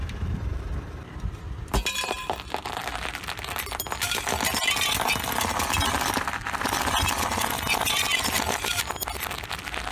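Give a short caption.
A car tyre rolling over and crushing things.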